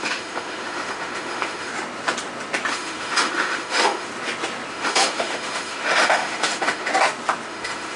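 Handling of a small cardboard parts box being picked up and opened: scattered light clicks, taps and rustles, with one sharp click a little past the middle.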